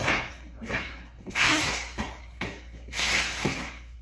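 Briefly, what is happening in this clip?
Cardboard furniture box being broken down by hand.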